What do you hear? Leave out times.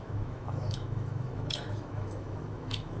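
Close-up eating sounds: chewing and lip smacks, with irregular short clicks and taps.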